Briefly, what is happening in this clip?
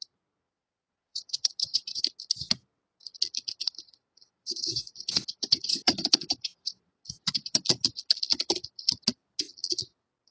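Computer keyboard typing, heard over a video call's audio.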